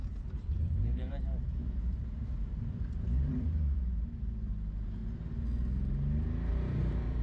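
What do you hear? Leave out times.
Car engine heard from inside the cabin as the car pulls away and drives slowly.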